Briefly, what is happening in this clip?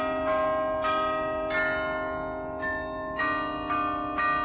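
Bells ringing.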